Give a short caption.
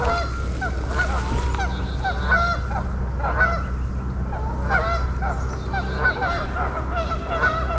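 A flock of geese honking: many short calls overlapping and repeating without a break.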